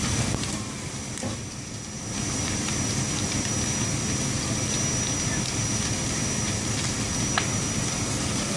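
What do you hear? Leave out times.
A burning house and a fire hose stream spraying water onto it: a steady rushing noise with a low hum underneath and a few sharp cracks.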